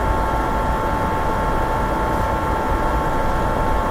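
Steady recording background noise: a low hum and hiss with a constant high-pitched whine, and no other sound.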